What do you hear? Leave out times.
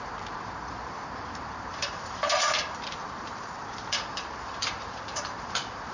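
Scattered light clicks and knocks.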